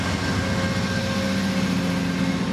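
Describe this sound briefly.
Amtrak P40DC diesel locomotive's air horn sounding four blasts.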